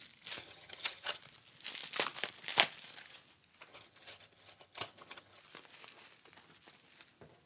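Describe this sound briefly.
Taped bubble wrap being torn open and crinkled by hand to free a bayonet.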